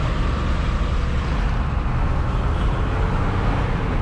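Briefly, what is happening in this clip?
Truck engine running and road noise heard inside the cab while driving: a steady low rumble.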